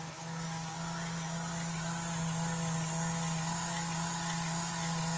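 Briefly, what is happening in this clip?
Atlas HO-scale turntable's motor drive unit and gearbox running, a steady mechanical drone as the bridge rotates under indexing control.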